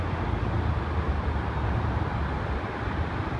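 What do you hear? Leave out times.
Steady low rumble and hiss of distant airport and road traffic, with a faint steady whine.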